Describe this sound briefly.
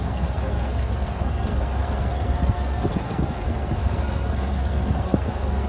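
Model A Ford's four-cylinder engine running steadily with a low drone as the car drives slowly, with occasional light knocks.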